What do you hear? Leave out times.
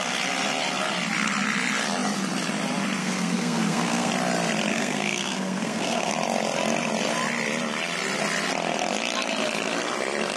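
Motocross bikes racing around a dirt track, several engines overlapping, their pitch rising and falling as the riders open and close the throttle.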